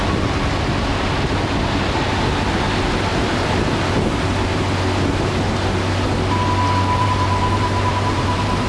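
Steady noise of a vehicle driving through a road tunnel: engine and road noise with a strong deep hum, and a faint steady high whine in the last few seconds.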